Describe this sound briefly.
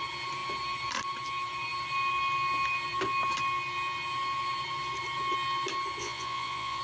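A small electric motor running steadily with a high, even whine over a low hum. A few sharp light clicks and taps come from the soldering iron and solder wick working over the circuit board.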